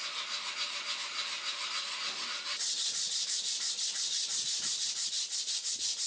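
Sandpaper being worked by hand over a wooden rifle stock built up with Bondo body filler. First comes a steady scratchy hiss from a sanding block. About three seconds in, a louder, even back-and-forth rasp starts as a strip of abrasive is pulled shoeshine-style around the grip, at about four strokes a second.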